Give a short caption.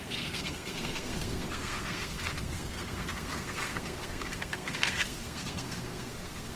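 A sheet of paper being folded and creased by hand. It rustles.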